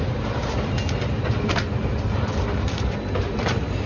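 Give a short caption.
Corrugated carton printer-slotter-die-cutter machine running: a steady low mechanical rumble and hum from its rollers, with a few sharp clacks at uneven intervals.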